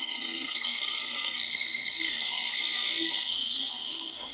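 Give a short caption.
Bowl gouge cutting the wood spinning on a lathe.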